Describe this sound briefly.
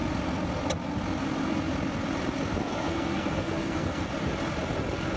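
SANY crawler excavator's diesel engine running steadily as its tracks work through mud and water.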